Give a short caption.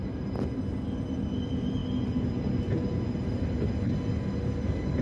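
BB 22200-class electric locomotive BB 22301 hauling an RRR regional coach set, rolling slowly into the platform with a steady rumble that grows gradually louder.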